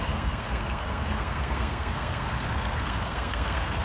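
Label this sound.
fountain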